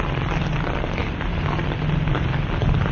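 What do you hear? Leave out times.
Steady rain falling on pavement and foliage: an even hiss with many fine drop ticks.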